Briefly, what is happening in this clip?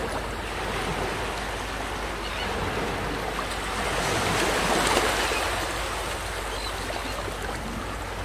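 Small waves breaking and washing up a sandy beach.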